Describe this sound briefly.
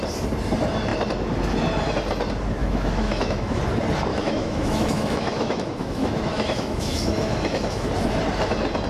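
Train passing close by.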